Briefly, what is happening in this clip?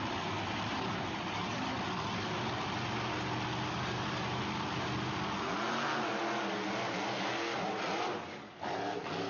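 Monster truck engines running loud.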